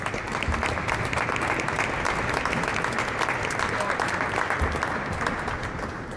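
Audience applauding in a large cathedral nave: dense clapping that builds over the first second, holds, then thins out near the end.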